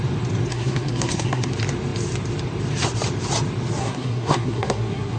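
Scattered light clicks, taps and rustles from ingredients, packaging and utensils being handled during cooking prep, over a steady low hum.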